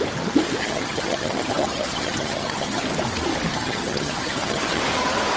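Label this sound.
water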